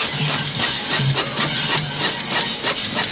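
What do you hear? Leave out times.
Inkjet printer warming up and feeding paper through.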